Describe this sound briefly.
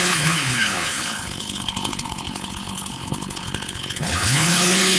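Stihl MS 241 two-stroke chainsaw making four full-throttle cuts through fallen logs. The engine pitch wavers and sags as the chain bites the wood, and it drops back to idle between cuts.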